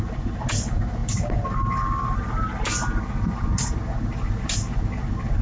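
CC 201 diesel-electric locomotive's engine running with a steady low rumble as it pulls slowly out with its train. Short high hissing bursts come about once a second over the rumble.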